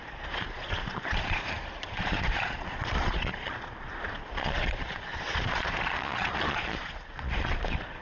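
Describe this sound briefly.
Leaves and branches swishing and brushing against a runner's body and camera while he pushes through dense forest undergrowth. The rustling swells and fades irregularly, with scattered knocks and low thumps of footfalls on the forest floor.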